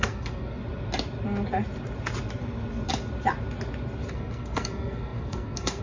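Tarot cards being handled: about ten light, irregular clicks and taps of card stock over a few seconds, above a low steady room hum.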